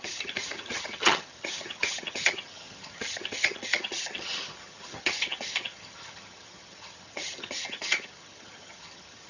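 Pump spray bottle of leave-in conditioner spritzing onto hair: a series of short hissing sprays, in quick groups of two to four with pauses between.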